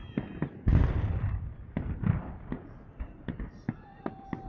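Fireworks salute: aerial shells bursting overhead in a rapid series of sharp bangs, with one heavy boom and low rumble about a second in.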